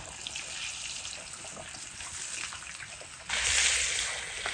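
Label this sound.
water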